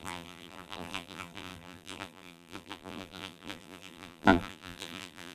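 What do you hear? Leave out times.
Close-up eating sounds of two people: wet chewing and lip-smacking on spicy stir-fried squid over rice.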